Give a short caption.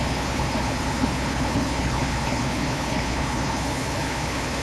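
Band sawmill running steadily: a loud, even machine noise with a faint steady whine running through it.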